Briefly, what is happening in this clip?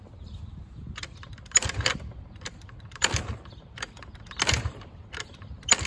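Taotao Pony50's 50cc GY6 (139QMB) four-stroke engine being cranked over again and again without catching: a run of sharp clicks and knocks over a low hum. After months of sitting, fuel pressure still has to build before it will fire.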